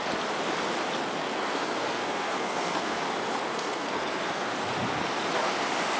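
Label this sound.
ocean surf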